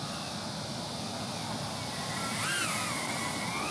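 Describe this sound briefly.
Brushless motors and propellers of a 100 mm mini racing quadcopter whining.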